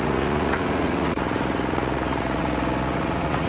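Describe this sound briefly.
A steady engine-like hum with faint knife taps under it.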